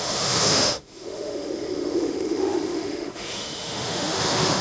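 Snake hissing: two long hisses, each growing louder for about a second and a half and then cutting off abruptly, with a softer, lower breath sound between them.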